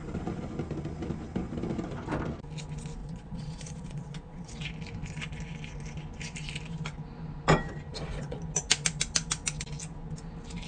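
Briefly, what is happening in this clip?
Hard-boiled eggshells being cracked and peeled by hand, with crackling and crinkling of shell.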